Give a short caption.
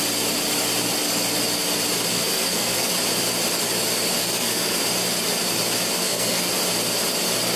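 Ice-plant machinery running with a loud steady drone, a regular low pulsing and a thin high whine.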